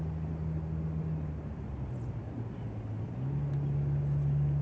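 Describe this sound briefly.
An engine running at a steady pitch.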